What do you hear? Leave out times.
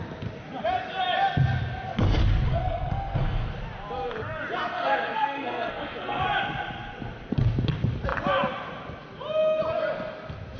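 Indoor soccer ball being kicked on artificial turf: a few sharp thuds.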